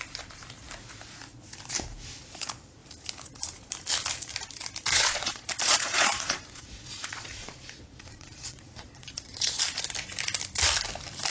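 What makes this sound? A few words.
foil wrapper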